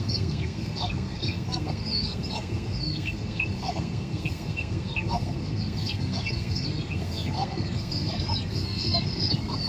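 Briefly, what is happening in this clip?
Chicks peeping over and over in short, falling chirps, with a hen clucking low among them. A steady low background rumble runs underneath.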